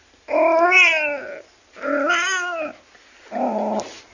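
A cat giving two long, wavering yowls, each about a second long, then a shorter, rougher call near the end: the complaining sounds of a cat in a bad mood.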